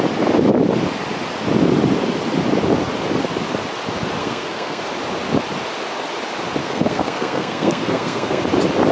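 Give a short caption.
Wind buffeting the microphone outdoors.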